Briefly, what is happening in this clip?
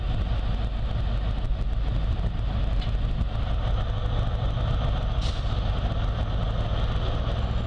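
Class 43 HST power car's MTU diesel engine working as it pulls the train away past the platform: a loud, steady low rumble.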